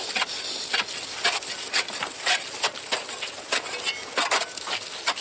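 Workers pounding with hand tools: a run of sharp knocks, about two to three a second and out of step, as several strikers work at once.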